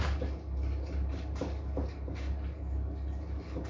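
A spatula scraping and tapping as it spreads thick fruit-cake batter in a paper-lined cake tin: a few soft, short strokes over a steady low hum.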